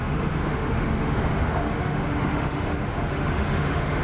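Steady road and engine noise of a moving car, heard from inside the cabin: a constant low rumble with tyre hiss over it.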